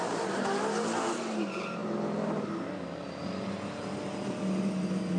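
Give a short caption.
A Chevrolet Camaro SS V8 and a Nissan 350Z launching off a drag-strip start line, with tyre squeal as they leave. Their engines rise in pitch through several gear changes as they pull away down the strip.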